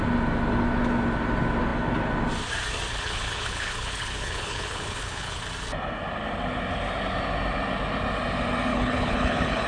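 Steady vehicle running noise with a low hum, heard inside a truck cab and then inside a test-control vehicle. The noise changes abruptly twice, about two and a half and six seconds in.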